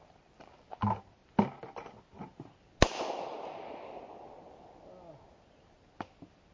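A single handgun shot about two and a half seconds in, its report echoing and dying away over a couple of seconds.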